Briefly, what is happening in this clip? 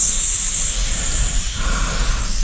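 Aerosol spray paint can hissing as the paint is sprayed in long strokes, broken by a few short pauses between strokes.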